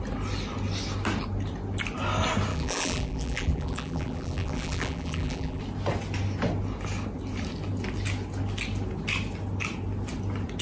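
A man chewing fried chicken and noodles, with scattered small crunches and mouth clicks and one louder click about two and a half seconds in, over a steady low hum.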